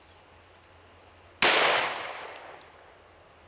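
A single shot from a Taurus Raging Bull .44 Magnum revolver, about a second in: a sharp, loud report that dies away over about a second.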